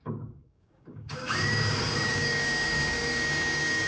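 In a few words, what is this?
power drill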